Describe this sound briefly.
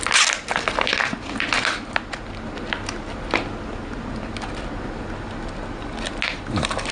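Plastic treat wrapper crinkling and rustling in bursts as hands handle and pull it open.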